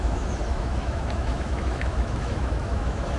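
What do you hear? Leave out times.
Lake waves washing against the shore rocks: a steady rushing with a low rumble, and a couple of faint high bird chirps early on.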